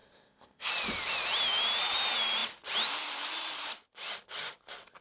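Cordless drill-driver driving a screw through a pre-drilled wooden wall panel into a metal stud. The motor runs in two long pulls, its whine rising in pitch each time, followed by a few short bursts near the end.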